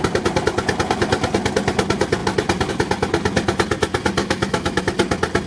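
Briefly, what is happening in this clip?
Baker Uniflow steam traction engine working hard under load on a Prony brake dynamometer.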